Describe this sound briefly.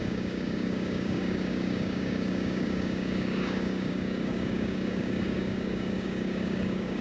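Motorcycle engine running steadily at cruising speed, heard from the rider's seat with wind and road noise over it.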